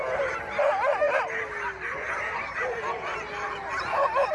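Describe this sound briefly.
A team of harnessed sled dogs barking, yipping and whining over one another, excited and eager to run before a race start.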